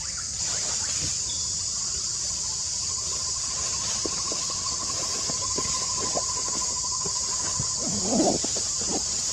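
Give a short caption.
Steady high-pitched hiss of outdoor forest ambience.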